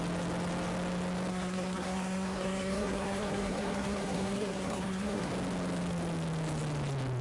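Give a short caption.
Single-seater race car engine heard onboard at high revs, its note held.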